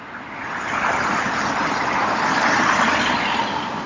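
A passing road vehicle: a steady rush of traffic noise that builds over about two seconds and then fades toward the end.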